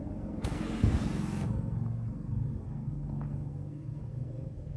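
A steady low motor hum, with a loud hiss lasting about a second starting just under a second in, and a low thump in the middle of the hiss.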